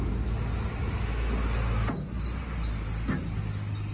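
Hino truck's diesel engine running low and steady as the truck rolls slowly past at close range, with a single short click about three seconds in.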